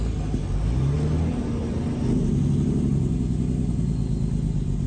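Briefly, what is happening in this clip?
Peterbilt 379 semi truck's diesel engine pulling under load, its pitch climbing and falling again and again as it revs up through the gears.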